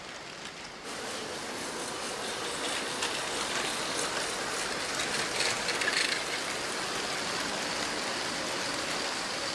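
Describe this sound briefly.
LEGO trains running on plastic LEGO track: a steady whirring rattle from the small train motors, gears and wheels.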